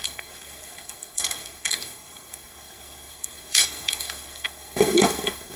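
Voltron Black Lion toy figure handled: sharp plastic clicks and knocks as its parts are folded into place, then a quick clatter as it is set down on a wooden tabletop.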